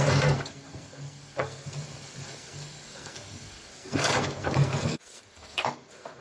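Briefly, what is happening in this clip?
Rusty tractor parts being dismantled and handled.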